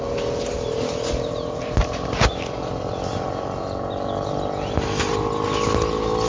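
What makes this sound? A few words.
forage chopper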